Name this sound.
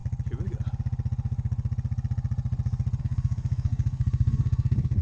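ATV engine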